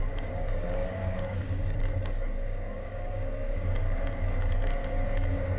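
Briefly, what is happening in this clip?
Ford Sierra Cosworth 4x4's turbocharged four-cylinder engine running at rally pace, heard from inside the cabin under a heavy low rumble of road and drivetrain noise, its note rising and falling a little with the throttle. Scattered sharp clicks run through it.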